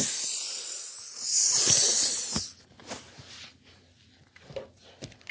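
A loud hissing rush that fades out over about three seconds, followed by faint scattered clicks.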